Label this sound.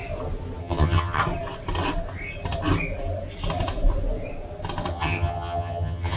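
computer mouse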